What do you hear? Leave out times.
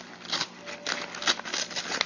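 Paper crinkling in short, irregular crackles as a Persian cat bites and chews on a sheet of it.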